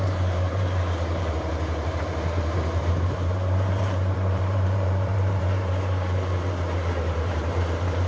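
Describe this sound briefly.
Valmet tractor's diesel engine running steadily under load, powering a PTO-driven forage chopper that is chopping dry corn stalks into feed. A steady low engine hum, with the chopper's whirring tone wavering up and down as bundles are fed in.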